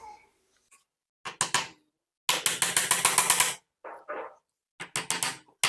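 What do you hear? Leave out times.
Small nails being tapped in with a hammer through a plywood jig: quick runs of light, rapid blows.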